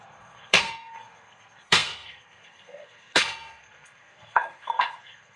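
Hammer blows on a tractor trolley tyre mounted on its steel wheel rim: three heavy strikes with a short metallic ring after each, then two lighter knocks near the end. This is the hammering used to break the tyre's bead loose from the rim.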